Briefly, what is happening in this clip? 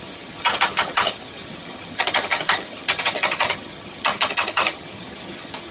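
Keys of a freshly cleaned and reassembled Commodore 64 keyboard being pressed one at a time to test that each responds.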